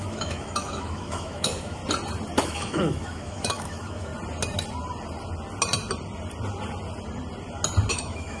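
Metal spoons and chopsticks clinking and scraping against ceramic bowls while eating: light, irregular clinks, about a dozen in all, over a steady low hum.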